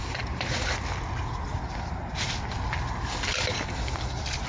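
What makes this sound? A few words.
footsteps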